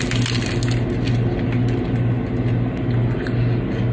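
A crunching bite into toasted bread topped with bruschetta: a quick cluster of crisp cracks in the first second, then softer chewing over a steady low hum.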